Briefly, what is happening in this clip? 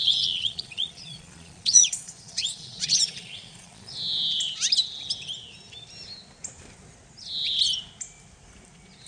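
Small songbirds calling repeatedly at a seed feeder.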